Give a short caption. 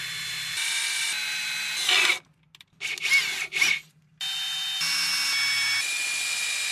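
Ryobi cordless drill drilling through masking tape into an aircraft instrument panel.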